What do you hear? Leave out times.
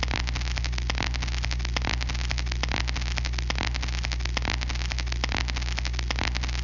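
Steady low electrical hum under a faint hiss.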